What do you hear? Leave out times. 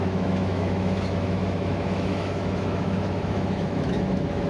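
Intercity bus's diesel engine and exhaust running under way, heard from inside the passenger cabin as a steady drone over road noise.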